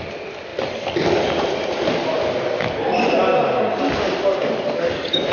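A handball being thrown and caught two-handed, with a few sharp smacks of the ball on hands in an echoing sports hall, over voices.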